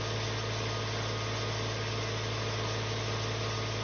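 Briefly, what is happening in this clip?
Engine of a high-pressure drain jetting machine running steadily, a constant low drone with an even hiss over it, as it drives water into a blocked drain.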